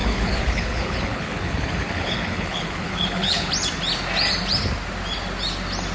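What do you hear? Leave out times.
Diesel engine of a loaded Mitsubishi Fuso Canter dump truck running as it pulls away.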